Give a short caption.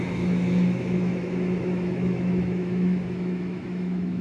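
Motorboat engine running at a steady pitch, over the rush of rough tidal water through the inlet.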